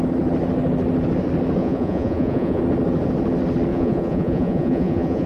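An engine running steadily with a low, even drone. Near the end it cuts off abruptly to a quieter, lower hum.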